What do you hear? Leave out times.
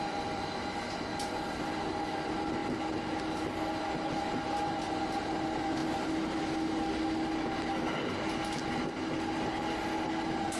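Inside a JR Sobu Line Rapid E217-series electric commuter train running at speed: a steady hum at two pitches over the continuous rumble of wheels on rail, with a few faint clicks.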